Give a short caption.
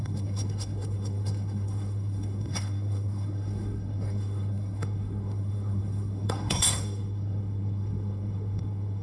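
A knife cutting and scraping the flesh out of a halved eggplant against a wooden board: faint clicks.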